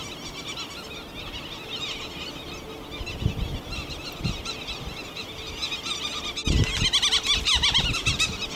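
Providence petrels calling: many short, overlapping calls that rise and fall in pitch, getting busier and louder about two-thirds of the way in. A couple of low thuds sound beneath them.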